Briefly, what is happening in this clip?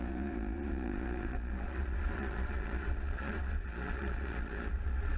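Race car engine running hard at high revs from inside an open cockpit, held steady for stretches, with brief lifts or gear changes that shift its pitch a few times. Wind buffeting sits underneath throughout.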